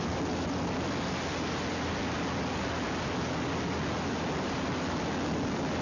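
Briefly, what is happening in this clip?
Light propeller aircraft's engine droning steadily, heard from inside the cabin, with a constant rush of air noise over it.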